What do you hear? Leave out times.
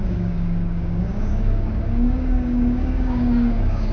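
A city bus's diesel engine and drivetrain heard from inside the passenger saloon.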